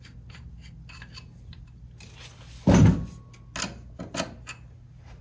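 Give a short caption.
Handling noises from a mini magnetic drill press as its feed handle is fitted.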